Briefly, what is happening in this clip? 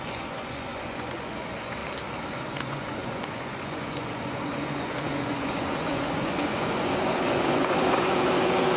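1992 Mack RD600 dump truck's Mack EM6-300 six-cylinder diesel engine running as the truck drives, growing louder as it comes closer.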